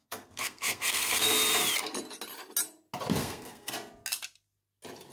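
Cordless drill-driver spinning a screw out of a sampler's metal rack ear: a whirring run about a second long, its whine rising and then holding steady, among clicks and knocks as the metal bracket is worked loose and lifted off.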